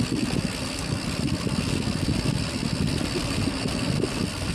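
Mountain bike rattling and bumping over a rough, rocky descent: a dense, irregular clatter of knocks from the tyres and frame on loose stones, over a steady hiss.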